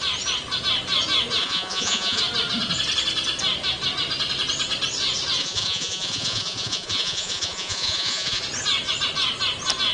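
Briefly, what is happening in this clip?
Many small birds chirping and twittering in a dense, unbroken chatter of quick high notes.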